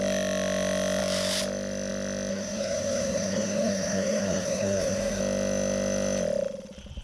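Opened-up Hitachi FL0845-SK refrigerator compressor running, its motor and piston giving a loud, steady hum, with a short burst of noise about one and a half seconds in. Near the end it is switched off: the hum cuts out and a low rumble fades as it runs down.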